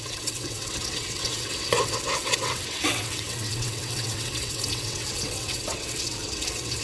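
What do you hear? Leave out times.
A metal spoon clinking against a ceramic plate and pot rim as fish and ginger are served, a handful of sharp clinks spread through. Under it run a steady hiss and a low hum.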